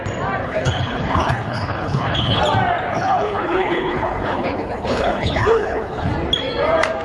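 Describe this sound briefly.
A basketball bouncing on a hardwood gym floor in live play, with sharp knocks at irregular intervals, over players' and spectators' voices calling out, echoing in a large gymnasium.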